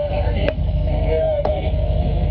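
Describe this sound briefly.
A fishing boat's engine running steadily, a low drone, with indistinct voices over it.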